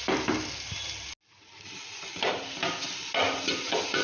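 Shredded jackfruit frying in hot oil in an aluminium pan, sizzling while a metal spoon stirs and scrapes it. There are several sharp scrapes and clinks in the second half. The sound cuts out for a moment just over a second in.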